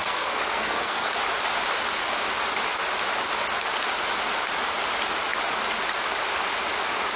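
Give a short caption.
Rain falling steadily, an even hiss with a few scattered drop ticks.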